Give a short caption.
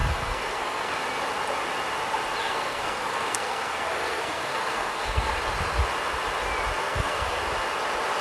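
Class 50 steam locomotive standing and simmering.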